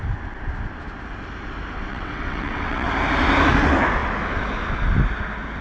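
A car passing on the road alongside: its tyre and engine noise swells to a peak about three and a half seconds in and then fades away, over a low, gusty rumble.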